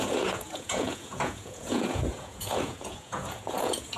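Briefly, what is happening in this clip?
Crunching and chewing of bhujia, the crisp fried gram-flour noodle snack, as a run of irregular crackly bites.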